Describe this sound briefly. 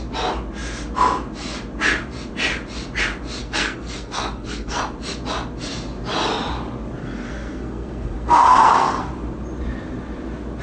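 A man breathing hard under exertion through a high-rep set of dumbbell shoulder raises.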